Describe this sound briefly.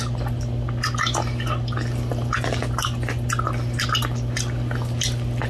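Close-up eating sounds of mackerel rice porridge: soft chewing and mouth smacks with short irregular clicks, some from a metal spoon scooping in a plastic takeout tray. A steady low hum runs underneath.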